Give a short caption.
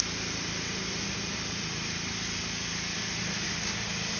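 Pressure washer running steadily, a constant engine drone with a hiss above it.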